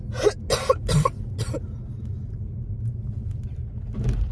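A person coughing four times in quick succession, over the steady low rumble of a car.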